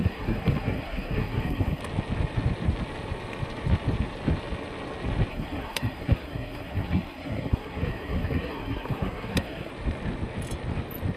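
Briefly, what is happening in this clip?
Wind noise on the microphone of a moving e-bike.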